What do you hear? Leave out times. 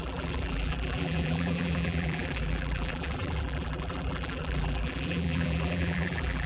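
A steady engine-like rumble under a constant hiss.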